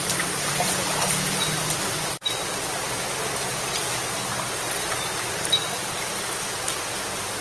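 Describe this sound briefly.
Steady rain falling on shallow floodwater and foliage, with scattered louder drips and splashes.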